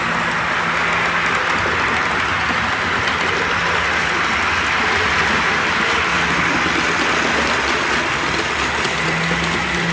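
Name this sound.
model train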